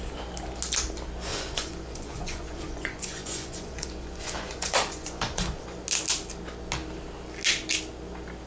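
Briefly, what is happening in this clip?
Crab legs being eaten up close.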